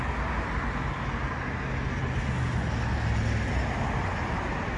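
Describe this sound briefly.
Steady road traffic noise with a low vehicle engine hum underneath.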